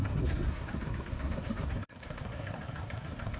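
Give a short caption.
An engine idling steadily.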